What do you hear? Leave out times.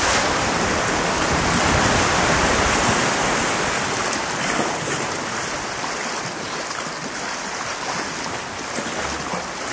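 Ocean waves washing in steady surf, swelling and easing, with some wind.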